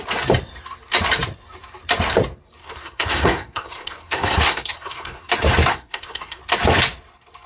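Old lawnmower engine being pull-started by its recoil rope, about eight quick pulls roughly a second apart, each a short rush of rope and cranking. The engine, primed with gasoline sprayed into the intake and with no blade fitted, turns over without catching.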